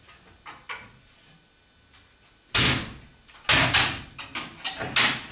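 Four loud, sudden bangs, the first about three seconds in and the rest close together after it, each fading away over a fraction of a second.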